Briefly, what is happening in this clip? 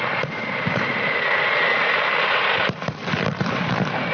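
Fireworks finale: aerial shells bursting in rapid, irregular bangs, with several long whistles that each fall slightly in pitch.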